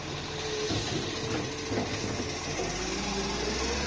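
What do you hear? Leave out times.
A 2018 Iveco ACCO garbage truck's diesel engine runs steadily while its Superior Pak S5 side-loader arm cycles.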